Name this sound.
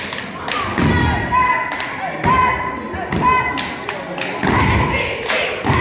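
cheerleaders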